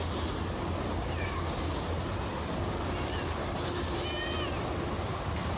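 Siamese cat meowing three times, faint and high-pitched, the longest call about four seconds in, over a steady low rumble.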